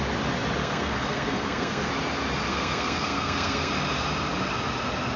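Steady rumble of a metro platform with a faint electric whine that rises slowly in pitch from about halfway in, like a metro train's traction motors speeding up.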